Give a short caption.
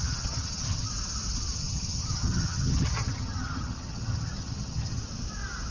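Crows cawing now and then over a steady high insect drone.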